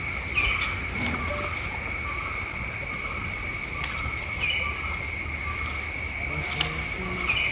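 Steady high-pitched insect chorus, several shrill tones held without a break, with three short chirps over it.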